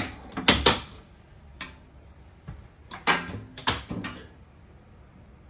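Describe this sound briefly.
Clunks and knocks of a sheet-metal access cover on a laser cutter's cabinet being handled and set aside.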